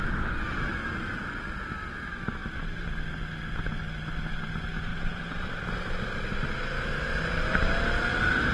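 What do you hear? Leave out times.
Riding noise picked up by a bike-mounted action camera: a steady rumble and rush, with a motor whose pitch rises and levels off several times, as when accelerating.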